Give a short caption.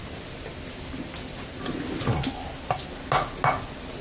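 Sharp metallic knocks and clinks of a hand tool and metal parts against a small four-stroke generator engine's block as it is pressed together.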